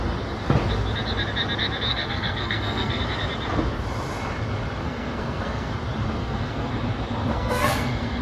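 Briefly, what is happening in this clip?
A train running over the rails, heard from on board: a steady low rumble.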